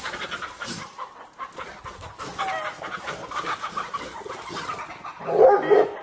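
Hens clucking repeatedly, with one loud dog bark about five and a half seconds in.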